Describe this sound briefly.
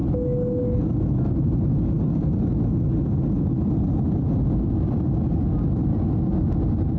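Jet airliner cabin noise in cruise: the steady, loud low rush of the engines and airflow heard inside the cabin.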